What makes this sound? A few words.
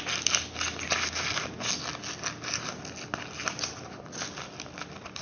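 slime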